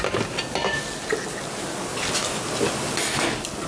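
Stainless steel mixing bowl and metal spoon clinking and knocking as the bowl of beaten divinity is handled and stirred, with several sharp knocks.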